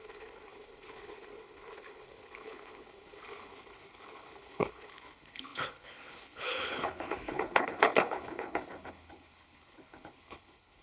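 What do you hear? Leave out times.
A man chugging a sports drink from a plastic bottle, mostly faint gulping and swallowing.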